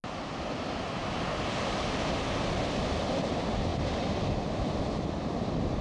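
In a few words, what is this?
ocean surf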